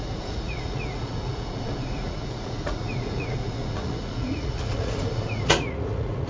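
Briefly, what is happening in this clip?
A tram standing at a signal, its equipment humming steadily in the cab.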